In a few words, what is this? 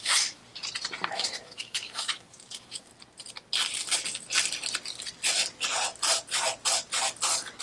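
scrubbing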